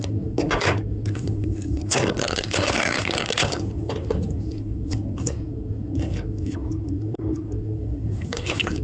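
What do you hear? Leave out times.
Plastic piping bags crinkling and tearing as slime is squeezed and peeled out of them, in several short bursts of crackling.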